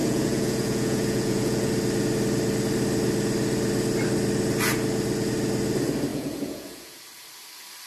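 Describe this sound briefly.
An electric motor at the tire changer runs with a steady hum.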